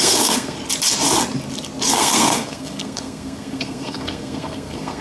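Close-miked eating of instant ramen: three noisy slurps of noodles in the first three seconds, then quieter chewing with small wet clicks.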